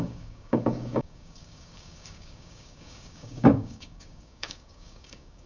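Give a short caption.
Knocks and thuds of kitchen things being set down and handled on a table: seven separate hits.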